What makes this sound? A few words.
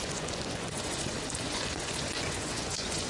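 frying steak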